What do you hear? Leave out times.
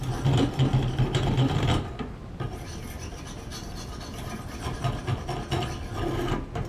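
Sharpening stones on the guide rods of a clamped knife sharpener, stroked along both sides of a Gerber multi-tool's knife blade to polish the edge. Repeated scraping strokes in irregular runs, with brief pauses.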